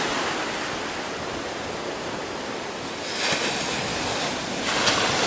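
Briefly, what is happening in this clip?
Sea surf: waves breaking and washing up the beach in foam, the noise swelling and easing as each wave comes in, with wind buffeting the microphone.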